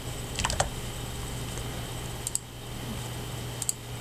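Sparse computer keyboard and mouse clicks: a single click, a quick cluster of three or four, then two more isolated clicks. A steady low electrical hum runs underneath.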